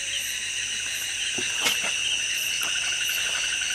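Crickets calling in a steady high-pitched night chorus, with one faint click about two seconds in.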